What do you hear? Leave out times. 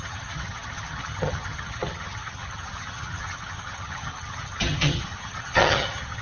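Tomato and minced-meat sauce simmering in a pan, bubbling and popping steadily. A few sharp clicks stand out.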